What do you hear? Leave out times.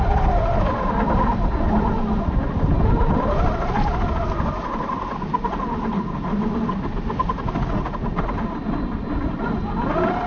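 Large electric RC monster truck driving through snow, heard from a camera mounted on the truck: a motor and gear whine that rises and falls with the throttle, over the rumble of the tyres.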